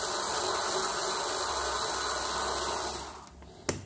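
Electric screwdriver running steadily with a thin high whine as it backs screws out of the enclosure's end panel. The motor stops a little after three seconds in, and a single click follows just before the end.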